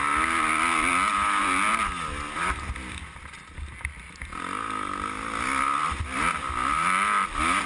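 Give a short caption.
Motocross bike engine ridden hard, heard from the bike, its pitch climbing and falling again and again through throttle and gear changes.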